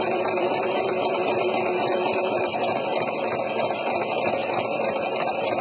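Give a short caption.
Electric domestic sewing machine running steadily at speed, stitching the rows of topstitching through a bucket hat's brim.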